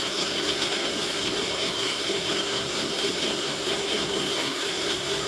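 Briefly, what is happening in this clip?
Bullet-style personal blender running steadily, grinding carrot pieces, ginger, ice cubes and water into a purée.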